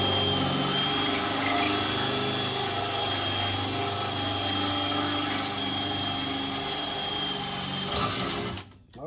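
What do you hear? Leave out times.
Cordless drill boring 5/16-inch holes through a generator's thin-walled tubular frame.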